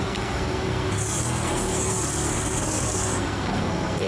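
Car engine running, heard from inside the cabin: a steady low hum that the driver calls loud, with a high hiss for about two seconds in the middle.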